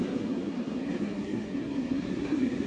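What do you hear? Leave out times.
Freight train of empty container flat wagons rolling past at speed: a steady loud rumble of wheels on rail.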